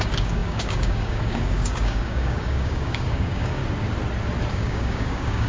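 Steady low rumble of street traffic with a few faint ticks scattered through it.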